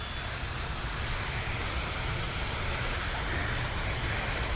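Wind buffeting the phone's microphone: a steady low rushing noise that swells slightly.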